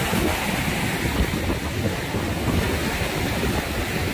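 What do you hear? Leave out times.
Sea waves breaking and washing up a sandy, pebbly beach.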